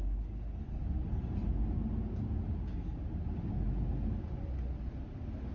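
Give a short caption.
City bus interior: the bus's engine and road rumble running continuously.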